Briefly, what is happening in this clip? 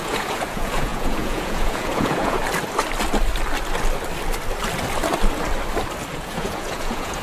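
Ocean waves.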